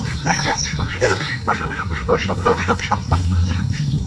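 A mongoose chewing mango, with many short wet clicks and smacks. Birds chirp and cluck in the background, with a few short falling chirps in the first second or so.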